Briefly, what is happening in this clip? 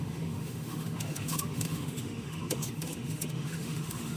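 Brake caliper piston wind-back tool being screwed in against the caliper piston: scattered small metallic clicks and ticks as the threaded spindle turns, over a steady low hum. It is pushing the worn-pad piston back into the caliper to make room for new pads.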